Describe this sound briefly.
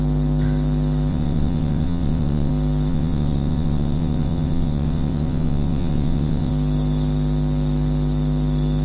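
Steady electrical mains hum with a stack of even overtones, under a faint continuous high chirr of crickets.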